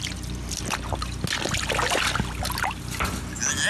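Water splashing and dripping in irregular bursts as a salmon is handled and lifted in a wire basket sunk in the river.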